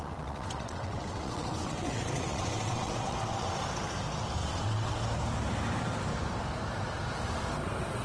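Heavy vehicle engines and traffic running steadily. A deeper engine drone swells a couple of seconds in and again about five seconds in.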